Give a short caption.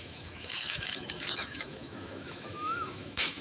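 A coconut shell struck repeatedly with a small metal hand tool to crack it off. The sharp knocks come a few at a time early on.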